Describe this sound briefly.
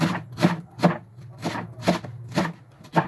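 Large kitchen knife shredding a cabbage on a wooden chopping board.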